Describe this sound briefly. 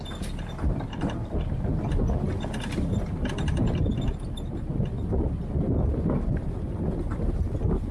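Military-style Jeep driving along a bumpy dirt forest track: a low engine and chassis rumble under constant rattling and knocking of the body and fittings.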